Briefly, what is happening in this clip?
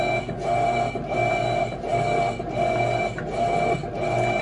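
Electrolux LT12F top-loading washing machine, fitted with a new transmission, agitating on its heavy-duty cycle.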